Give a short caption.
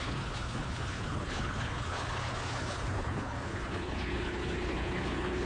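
Outboard motor running steadily as a center-console fishing boat travels at speed, with wind buffeting the microphone and the rush of the wake and spray.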